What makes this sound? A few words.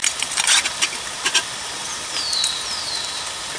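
pouring coffee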